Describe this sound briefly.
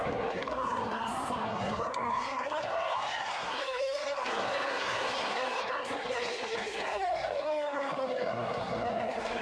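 Open-wheel racing car's engine at high revs.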